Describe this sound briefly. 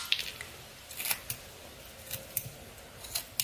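Pocket knife blade slicing through eastern white pine: a string of short, crisp cuts at an irregular pace, some in quick runs, as chips are taken off while whittling.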